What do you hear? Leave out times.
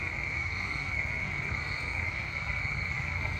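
Evening insect chorus of crickets: a steady high trill with a higher call pulsing at a regular beat over it, and a low steady rumble underneath.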